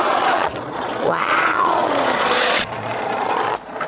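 Plastic toy ATV wheels rolling and sliding down a plastic rain-gutter slide, a steady hiss that cuts off and restarts. About one and a half seconds in, a short squeal rises and falls, and a sharp click follows near the three-second mark.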